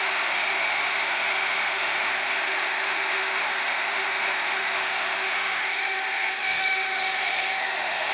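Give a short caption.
Hand-held hair dryer running steadily, air rushing out with a constant hum from its fan motor.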